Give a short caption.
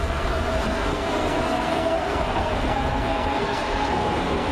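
Red S-Bahn electric multiple unit running past: a steady rumble of wheels on the rails under an electric motor whine that rises slowly in pitch.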